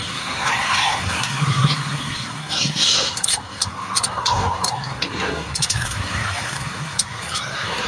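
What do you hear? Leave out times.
Metal hand tools clinking and rattling against bolts and metal parts around a turbocharger.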